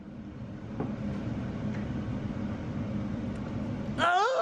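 A steady low rumble with a faint knock about a second in, then near the end a young child suddenly starts crying loudly, the pitch rising and then holding.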